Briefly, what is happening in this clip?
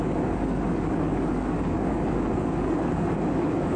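Steady cabin drone of an Airbus A320-family jet airliner in cruise, heard inside the cabin: an even, deep rush of engine and airflow noise that holds at one level throughout.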